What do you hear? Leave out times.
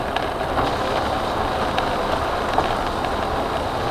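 Steady noise inside a car moving slowly through heavy rain: engine and road noise, with fine ticks of raindrops on the windshield.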